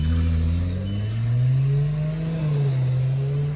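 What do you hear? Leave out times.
Ferrari supercar's engine accelerating hard away from a standstill. Its pitch climbs and drops back again and again as it shifts up through the gears.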